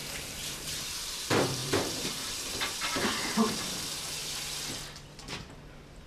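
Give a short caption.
Kitchen tap running into a sink while drinking glasses are handled, with a few sharp clinks of glass.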